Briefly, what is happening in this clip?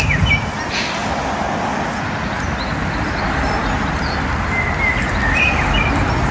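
Outdoor ambience: a steady low rumble and hiss.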